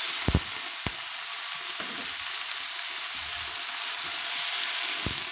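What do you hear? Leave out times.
Raw chicken pieces sizzling in hot oil in a wok with sautéed ginger, garlic, onion and chili.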